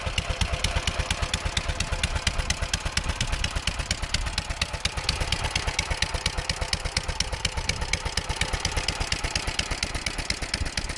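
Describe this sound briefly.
Labor P20 walking tractor's air-cooled single-cylinder engine idling, a steady rapid beat of firing pulses with some mechanical clatter.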